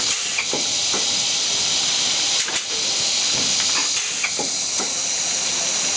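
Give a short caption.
Blister packing machine running.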